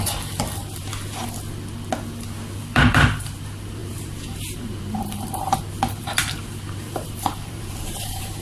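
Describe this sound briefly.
A spoon scraping and tapping in a jug while thick chestnut and lye paste is scooped into soap oils.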